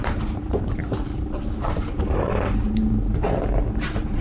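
Thick pages of a hardcover photo book being turned by hand: paper rustling and light slaps, loudest a little past halfway.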